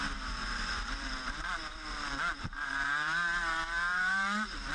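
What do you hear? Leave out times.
Rotax 256 twin-cylinder 250cc two-stroke superkart engine at racing speed, its pitch climbing in short ramps, dropping back and climbing again over and over as the kart accelerates out of corners and backs off into them. Heard from a helmet-mounted camera, with a steady low wind rumble beneath.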